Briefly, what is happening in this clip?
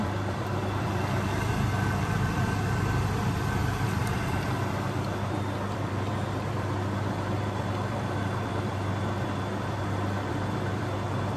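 Beko WMB81341LS washing machine running with a steady, unbroken mechanical hum.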